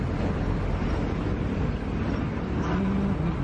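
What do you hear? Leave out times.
Road traffic passing on a multi-lane city road: cars, vans and jeepneys driving by, a steady loud rumble of engines and tyres.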